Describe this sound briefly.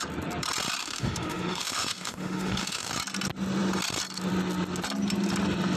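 Rusty steel chain of a manual chain hoist clinking and rattling in many irregular sharp metallic clicks, over a steady low hum.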